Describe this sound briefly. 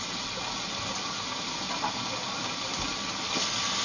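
Meat slices sizzling in a frying pan, the sizzle slowly growing louder as the pan heats.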